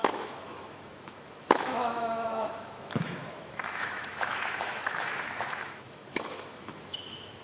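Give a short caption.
Tennis rallies on a hard court.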